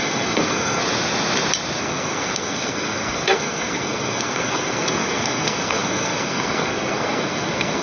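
Marinated beef short ribs sizzling on a foil-lined grill: a steady hiss, with a few sharp clicks, the loudest about one and three seconds in.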